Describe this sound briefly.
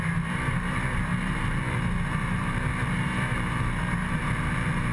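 Polaris RZR XP 900 side-by-side's twin-cylinder engine running hard on the trail; its note drops and climbs back up several times as the throttle is eased and reapplied.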